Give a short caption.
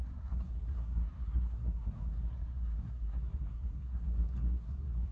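Mahindra Bolero's diesel engine at idle, about 1,000 rpm in first gear, pulling the SUV slowly up a steep climb with no throttle, heard as a steady low rumble. Light rattles come through from the rough road now and then.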